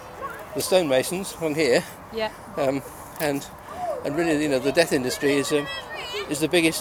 Efford Walk Two: Stonemasons and florists - Stonemasons and florists